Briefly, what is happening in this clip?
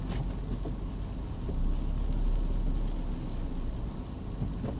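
Car heard from inside the cabin in heavy rain.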